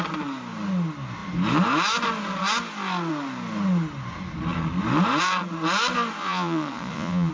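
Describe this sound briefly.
Ferrari 360 Modena's 3.6-litre V8 revved while stationary, with its variable exhaust valves open. It idles.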